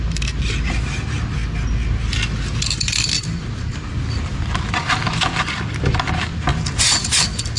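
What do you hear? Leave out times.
Aerosol spray-paint can hissing in many short bursts as spots are touched up, with brief pauses between runs of bursts. A low steady rumble sits underneath.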